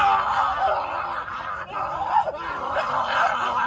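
A person's voice singing a wavering tune, played through a small speaker so it sounds thin with almost no bass, with a brief break about halfway through.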